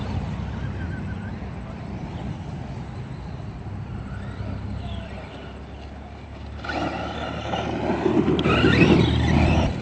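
Radio-controlled off-road truck racing on a dirt track. About six and a half seconds in, it comes close: its motor whines and rises in pitch while its tyres throw up dirt and gravel. It is loudest near the end, then drops off suddenly.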